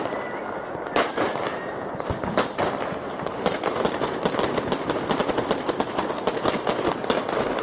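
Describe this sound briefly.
Aerial fireworks display: a continuous, dense crackling and banging of bursting shells.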